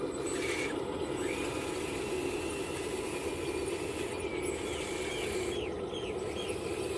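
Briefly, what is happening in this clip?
Radio-controlled scale Kobelco SK350 excavator's motors running steadily as it slews and extends its boom.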